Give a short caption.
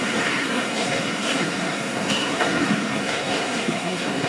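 Steady machinery din of a barrel cooperage shop floor, with steady metallic ringing tones and a few brief clatters over it.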